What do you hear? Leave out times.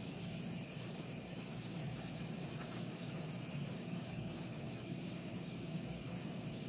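Steady high-pitched insect chorus droning without a break, over a faint low rumble.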